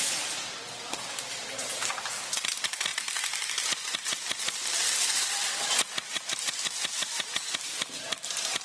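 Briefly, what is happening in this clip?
Airsoft guns firing.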